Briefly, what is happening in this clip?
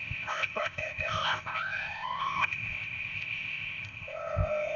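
Excited, high-pitched cries and whoops from a tandem paraglider passenger at takeoff.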